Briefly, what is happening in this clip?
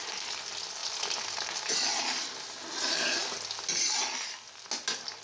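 Soaked, peeled mochai (field beans) deep-frying in hot oil in a black kadai, sizzling steadily as a slotted ladle stirs them.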